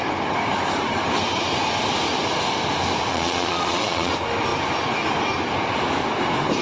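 A Hankyu electric train passing non-stop through an underground station at speed. Its wheels on the rails make a loud, steady running noise, held in by the station box.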